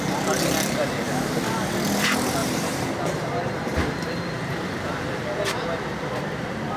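Busy street ambience: road traffic running steadily, with indistinct voices of people around and a few short sharp clicks or knocks.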